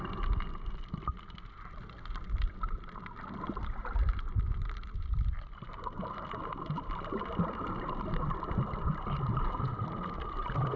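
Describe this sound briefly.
Underwater ambience recorded by a camera below the surface over a coral reef: a steady muffled wash of gurgling water with a low rumble and scattered short clicks.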